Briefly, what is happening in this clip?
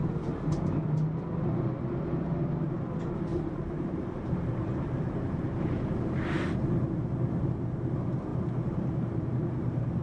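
Mitsubishi Fuso PA-MK25FJ city bus's diesel engine and running noise.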